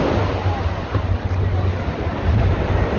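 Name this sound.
ocean waves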